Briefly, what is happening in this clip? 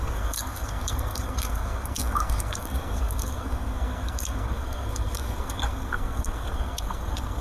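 Close-miked chewing of a mouthful of rice and balado fish roe eaten by hand, with wet mouth clicks and smacks scattered irregularly throughout, over a steady low hum.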